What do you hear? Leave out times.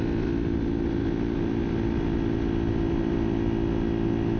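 Barton Volcano 50cc moped engine running at a steady, nearly constant speed under way, its pitch holding almost level, over a steady low rumble.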